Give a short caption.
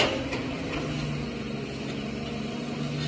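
Caterpillar 320D hydraulic excavator working soil: its diesel engine runs steadily, its pitch rising and falling a little with the hydraulic load. Sharp knocks from the bucket and boom come now and then.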